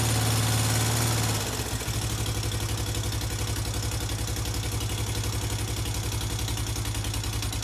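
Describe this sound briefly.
2005 Honda Foreman 500 ATV's single-cylinder engine idling steadily.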